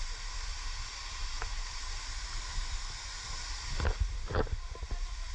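Wind rumbling on the microphone over the steady rush of a shallow rocky stream, with two sharp knocks about three and a half seconds in.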